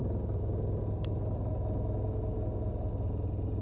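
A fishing boat's engine running steadily with a deep, even rumble.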